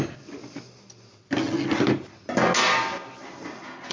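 Handling noise as a Mamiya RZ67 medium-format camera and foil-wrapped 120 film rolls are moved about on a tabletop: a knock right at the start, then two bursts of clatter and rustle, the louder one about two and a half seconds in.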